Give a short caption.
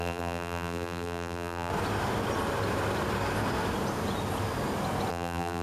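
Juvenile peregrine falcon begging cries.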